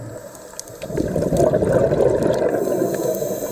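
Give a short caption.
Scuba diver breathing through a regulator underwater: a short hiss on each inhale.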